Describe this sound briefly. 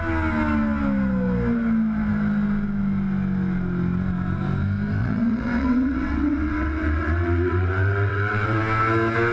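Sport motorcycle engine heard from the bike itself at track speed.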